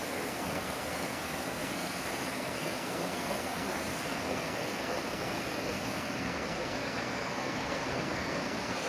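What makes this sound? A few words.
water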